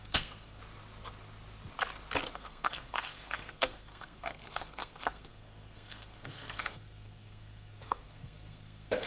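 Playing cards being dealt and laid down on a wooden tabletop: a string of irregular light snaps and flicks with a few short papery rustles, over a faint steady low hum.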